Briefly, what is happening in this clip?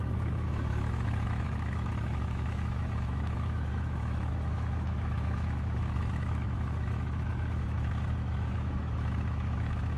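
Engine idling steadily with a low, even drone, in the manner of a tractor at idle.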